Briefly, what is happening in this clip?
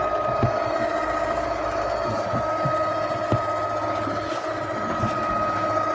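Litter-Robot Open Air self-cleaning litter box running its cleaning cycle: the drive motor hums steadily with a constant whine as the globe slowly rotates to sift the litter. A few light clicks sound now and then over the hum.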